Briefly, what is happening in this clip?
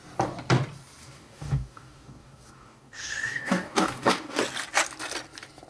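Small metal parts and hand tools being handled.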